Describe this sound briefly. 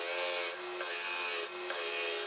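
WEN bench grinder running with a steady hum, its wire wheel scrubbing against steel held to it to brush off rust, a loud hiss that comes and goes as the metal is pressed on and eased off. The steel is the back of an old Disston back saw.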